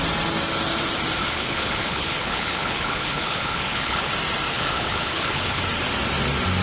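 Steady hiss of a handheld sprayer misting water over potted nasturtium plants.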